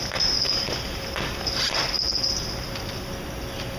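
Cats' claws and bodies scraping over a sisal scratching mat: a few faint, short scratchy strokes in the first two seconds, then only a faint high hiss.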